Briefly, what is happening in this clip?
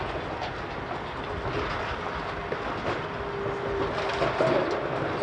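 Hydraulic demolition excavator working steadily while its grapple tears into brick and concrete walls; broken masonry and timber crash and clatter down again and again.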